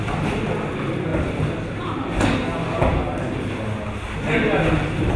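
Indistinct chatter of many people in a large hall, with two short knocks about two and two and a half seconds in.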